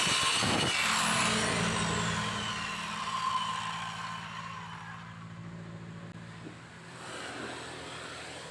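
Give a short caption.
Handheld electric circular saw cutting slots into a hardwood block, its blade running loud and steady.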